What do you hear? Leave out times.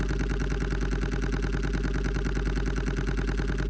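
Nikon D500's shutter firing, heard up close through a GoPro mounted on the camera's hot shoe, over a low steady hum: a few single clicks.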